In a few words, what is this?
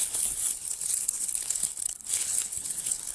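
dry vegetation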